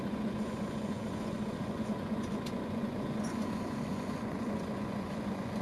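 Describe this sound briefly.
Mercedes-Benz Citaro Facelift city bus idling steadily at a standstill, its engine a constant low hum.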